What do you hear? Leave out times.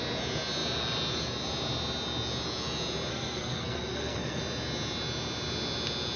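A steady droning hum with a low rumble underneath and a faint thin whine above it, unchanging throughout.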